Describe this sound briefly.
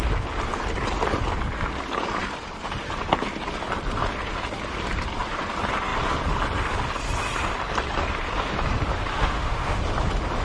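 Wind buffeting the microphone and mountain bike tyres rolling over a rocky dirt trail as the bike is ridden, with a few sharp clicks of the bike rattling over rock.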